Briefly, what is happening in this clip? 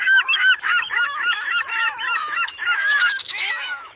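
A flock of birds honking and calling over one another. A quick run of repeated calls opens it.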